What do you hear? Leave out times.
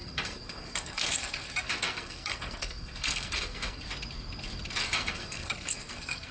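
Chain-link fence rattling and clinking as people climb over it.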